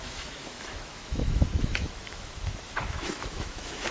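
Caucasian shepherd puppies scuffling on sandy gravel: paws scraping and stepping on the ground, with a low rumbling scuffle about one and a half seconds in and a couple of sharp clicks.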